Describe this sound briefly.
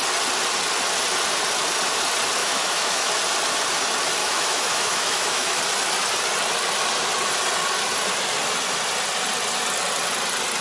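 Rice combine harvester running steadily while it cuts and threshes.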